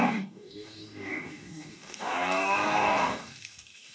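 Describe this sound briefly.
Kankrej cows mooing.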